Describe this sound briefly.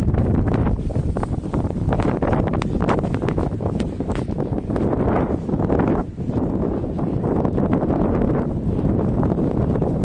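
Wind buffeting the microphone: a loud, steady low rumble that dips briefly a few times.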